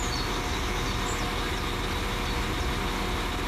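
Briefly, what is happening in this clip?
Northern Class 195 diesel multiple unit standing at the platform with its engines idling, a steady hum with a few held tones.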